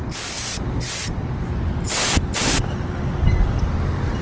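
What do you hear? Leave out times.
An aerosol can sprays in about ten short hissing squirts, some in quick pairs.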